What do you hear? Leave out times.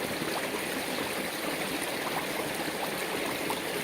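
Running water from a small stream: a faint, steady, even rush that doesn't change.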